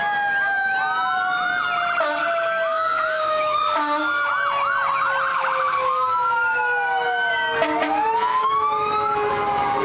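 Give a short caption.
Several fire truck sirens sounding together as the trucks pass.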